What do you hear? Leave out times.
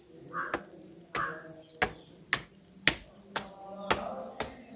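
Steady high-pitched chirring of insects such as crickets, with low rumbles of wind or handling on the phone's microphone.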